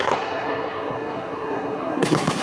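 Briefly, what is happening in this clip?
Fireworks going off.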